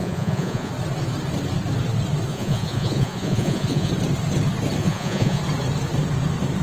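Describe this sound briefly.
Steady low rumble of city street noise.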